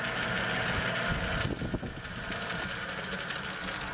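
Smithy 3-in-1 lathe-mill combo running in forward: its electric motor and gear head spinning the lathe chuck with a steady hum and gear whir. A higher whine eases off about one and a half seconds in, and a few light clicks come through.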